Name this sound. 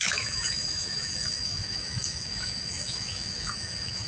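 water splash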